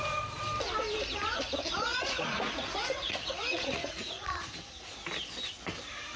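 Chickens clucking: many short, overlapping rising and falling calls that thin out after about four seconds, with a few sharp clicks near the end.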